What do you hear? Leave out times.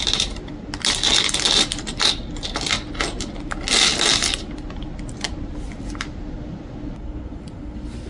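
A small clear plastic bag of Lego pieces crinkling as it is handled, and small plastic Lego pieces clicking and clattering as they are tipped out onto a tabletop.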